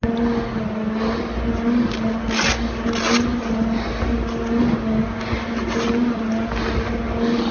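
Steady hum of a stair-climber machine's motor, with a few sharp hisses of air drawn through a firefighter's SCBA face-mask regulator as he breathes. The sound drops out briefly at the very start.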